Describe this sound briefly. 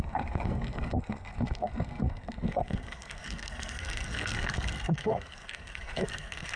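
Underwater sound picked up by the diver's camera: irregular muffled knocks, pops and gurgles of water.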